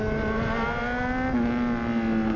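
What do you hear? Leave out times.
Kawasaki Z1000 inline-four motorcycle engine under way, its revs climbing and dropping back again and again as the rider accelerates and changes gear or rolls off the throttle.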